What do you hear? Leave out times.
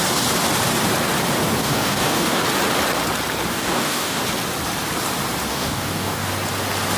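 Ocean surf: waves breaking and washing in.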